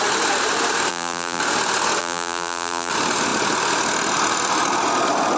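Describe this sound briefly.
Mahindra 575 DI tractor's four-cylinder diesel engine running steadily under load while its steel cage wheels churn through flooded paddy mud, dragging a leveling beam.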